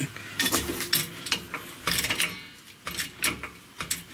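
Irregular metallic clanks, clinks and rattles of a floor jack being handled on a concrete floor, with a few sharp knocks every second over a low rumble.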